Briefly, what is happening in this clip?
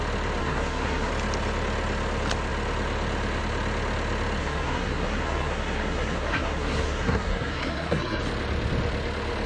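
Massey Ferguson 165 tractor engine running steadily, driving a hydraulic log splitter, with a few cracks and splintering sounds of firewood being split.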